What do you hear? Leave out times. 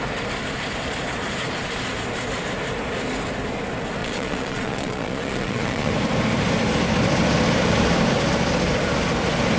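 Southern Pacific diesel-hauled passenger train running along the track.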